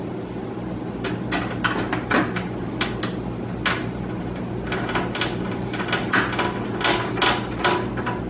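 Screwdriver driving the screw that holds a graphics card's bracket to a PC case: a string of small, irregular metal clicks and scrapes, coming more often in the second half.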